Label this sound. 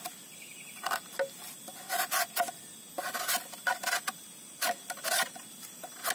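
knife on bamboo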